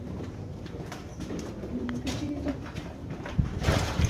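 A bird's low call of a couple of short notes about halfway through, among scattered faint clicks, with a thump near the end.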